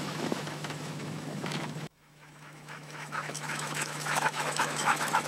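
A sled dog team passing close by: dogs panting as they trot, with many quick footfalls on packed snow, building up as the team draws near. The sound cuts out abruptly about one and a half seconds in and comes back gradually.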